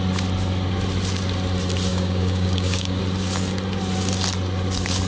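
Kubota DC70 combine harvester running at a steady working pace while cutting rice, a constant low engine hum with irregular crackling over it.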